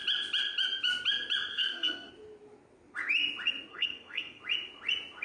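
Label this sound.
cockatiel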